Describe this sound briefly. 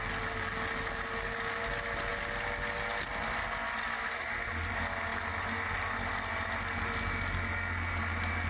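Racing sidecar outfit's engine running hard, heard on board, its pitch climbing and dropping again through the gears.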